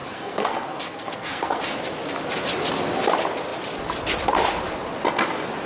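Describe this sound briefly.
Tennis rally on a clay court.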